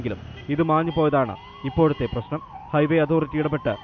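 A siren wailing up and down, about two swells a second, from about one and a half seconds in, heard under speech on a busy traffic road.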